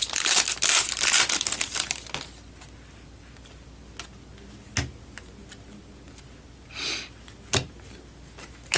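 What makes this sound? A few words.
card pack wrapper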